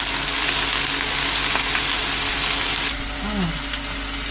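Food frying in hot oil in a pan: a steady sizzle with scattered crackles that softens a little about three seconds in.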